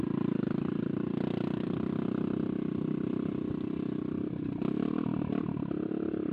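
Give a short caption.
Motorcycle engine running as it is ridden along a rough dirt trail, its pitch rising and falling with the throttle. Occasional knocks and rattles from the bike jolting over the bumpy ground.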